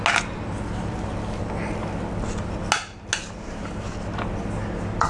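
A few short, sharp knocks of a plastic measuring cup against a plastic bowl as a cup of peanut butter is tipped and shaken out, over a faint steady low hum.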